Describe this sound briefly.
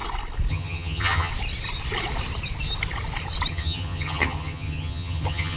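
Pond water sloshing and splashing irregularly as a man wading in it handles a cast net, pulling the net through the water and picking fish out over a metal pot.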